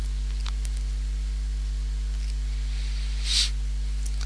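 Steady low electrical hum in the recording, with a few faint computer keyboard clicks as keys are typed.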